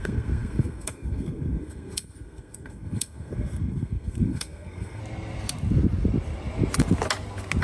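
Farrier's steel hand tools clinking against a horse's steel shoe and nails: about eight sharp metallic clicks and taps at irregular intervals, over a low steady background rumble.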